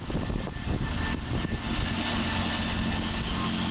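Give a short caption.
Motorboat engine running steadily under power over the rush of its churning wake.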